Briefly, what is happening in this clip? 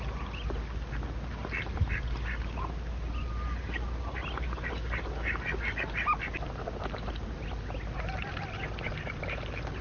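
Ducks quacking: a run of short, repeated calls that bunch into quick flurries.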